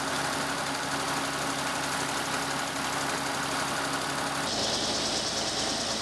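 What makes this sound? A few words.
diesel engine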